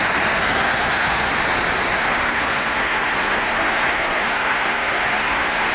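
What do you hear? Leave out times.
Small waves breaking and washing up a sandy beach, a steady rushing surf that swells gently louder and softer.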